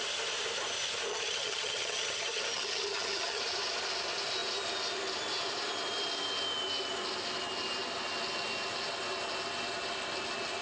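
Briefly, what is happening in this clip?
Home-built propane-fired gas turbine jet engine, made from a Buick Grand National turbocharger with a Harley muffler as the combustion chamber, running with a loud steady rushing roar.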